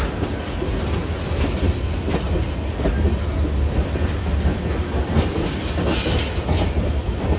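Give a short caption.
Freight train cars (tank cars, boxcars and covered hoppers) rolling past close by: a steady, heavy rumble of steel wheels on rail with occasional clacks over the rail joints.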